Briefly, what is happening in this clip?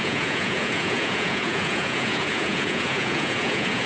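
Steady rush of water pouring through a river dam: one even, continuous noise with no breaks.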